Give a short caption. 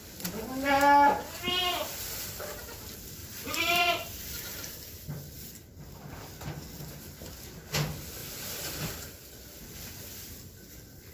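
Goats bleating.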